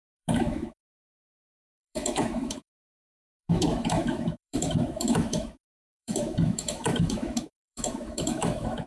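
Computer keyboard and mouse clicking in about seven short clusters of rapid keystrokes, each cut off to dead silence between them.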